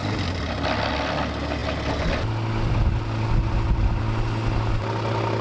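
Aventura amphibious seaplane's pusher engine and propeller running on the ground: a steady engine hum whose tone changes abruptly about two seconds in and again about four and a half seconds in.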